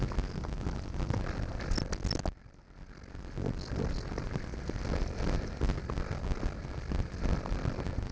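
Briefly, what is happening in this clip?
Mountain bike riding noise on a GoPro Hero5 Black's built-in microphone: tyres crunching over rock and gravel, the bike rattling and knocking, and wind rumble.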